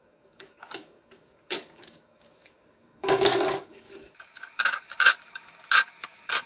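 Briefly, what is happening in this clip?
Plastic spring clamps being unclipped one after another, a run of sharp clicks and clacks.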